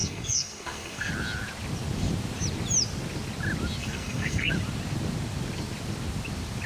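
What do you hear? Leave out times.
Birds calling, with scattered chirps and short falling whistles.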